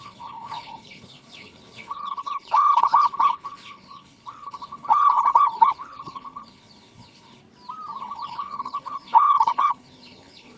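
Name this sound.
zebra dove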